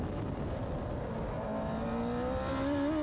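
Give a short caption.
TQ midget race car engine at racing speed, heard from on board.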